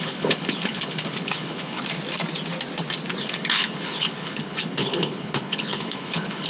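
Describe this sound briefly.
Hand ratchet wrench clicking in quick, irregular runs as the bolts of a transmission tail housing are backed out.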